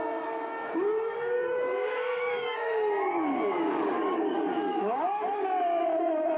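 A large crowd shouting and whooping, many voices overlapping in long rising and falling calls.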